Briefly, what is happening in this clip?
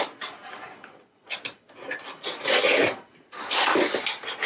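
Legs and base of a pink flamingo lawn statue rubbing, scraping and knocking as they are handled and fitted together: irregular short scrapes with a few sharp clicks.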